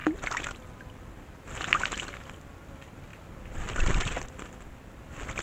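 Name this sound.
bird splashing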